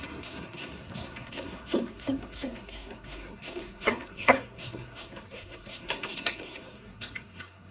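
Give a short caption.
Socket ratchet clicking in quick runs as the 13 mm intake manifold bolts of a VW Beetle 1600 engine are worked loose, with the clack of the socket and tools being handled.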